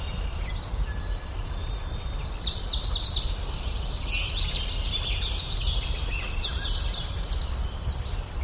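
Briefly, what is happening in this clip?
Songbirds singing.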